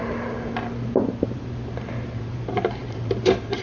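Light clicks of small plastic and metal parts being handled in a disassembled GFCI outlet: one sharp click about a second in and a few lighter ones near the end, over a faint steady hum.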